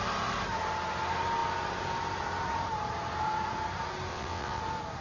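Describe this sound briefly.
Chao Phraya express boat's engine running steadily under way, with the rush of its wake water and wind alongside.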